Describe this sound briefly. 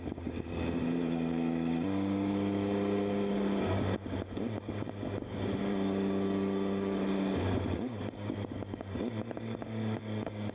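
Triumph Speed Triple 1050's three-cylinder engine through an Arrow aftermarket exhaust, ridden on the road.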